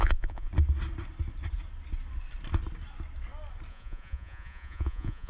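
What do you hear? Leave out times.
Wind buffeting the microphone of an action camera on a moving road bike.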